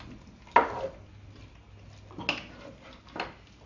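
Wooden spoon stirring chunks of raw potato, onion and celery in melted butter in a pot: three scraping strokes, one about a second in and two in the second half.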